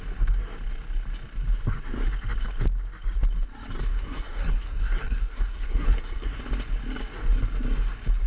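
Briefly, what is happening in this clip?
Enduro dirt bike engine running at low revs, the throttle rising and falling again and again as the bike picks its way over rocks, with scattered knocks from the bike striking stones and a heavy low rumble on the helmet camera.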